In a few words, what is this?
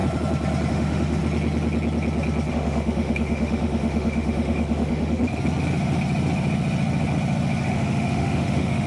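car engine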